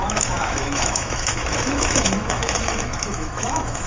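Craft supplies and their packaging being handled: scattered light clicks and rustles, with a few faint short low sounds in the background.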